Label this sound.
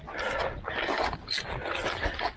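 breathing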